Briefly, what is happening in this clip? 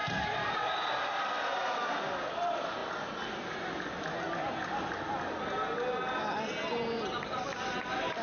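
Indoor volleyball rally in a large echoing sports hall.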